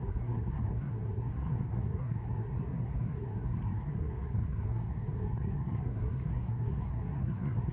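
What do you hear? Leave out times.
Cabin noise of a Boeing 737-800 on final approach with flaps out: a steady low rumble of airflow and its CFM56-7B engines, with a faint steady high tone over it.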